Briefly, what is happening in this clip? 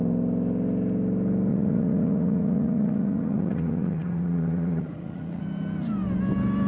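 Ram 1500 TRX's supercharged 6.2-litre V8 revving hard under off-road driving, its note climbing and dropping several times.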